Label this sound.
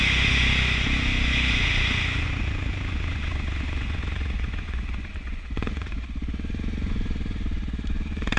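motorcycle engine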